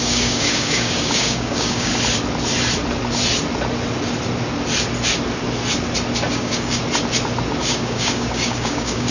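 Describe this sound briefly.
Sponge rubbing over unfired ceramic greenware in quick, irregular, scratchy strokes as the piece is cleaned, with a faint steady hum underneath.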